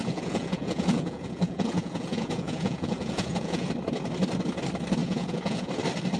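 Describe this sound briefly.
Passenger train running at speed, heard from outside the front of the vehicle: a steady rumble of wheels on the rails and engine, with irregular knocks from the track and wind on the microphone.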